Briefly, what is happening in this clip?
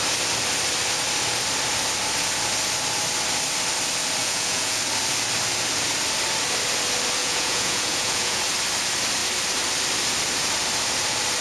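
Sunflower seed hulling machinery running: a loud, steady hiss of the hullers, fans and vibrating sieves with seeds rushing through them, and faint steady hum tones that fade in and out.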